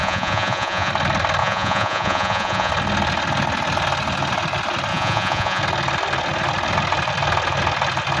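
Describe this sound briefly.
Sonalika DI-50 RX tractor's diesel engine running steadily at low speed, with a rough, knocking beat.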